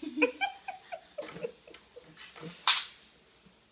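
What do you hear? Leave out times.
Yorkshire terrier puppy, eight weeks old, giving a few short high yips and small barks with softer whimpering sounds between.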